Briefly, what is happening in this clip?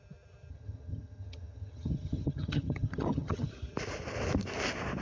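Camera handling noise.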